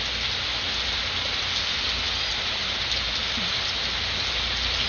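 Heavy rain falling steadily, a constant even patter with faint scattered drops.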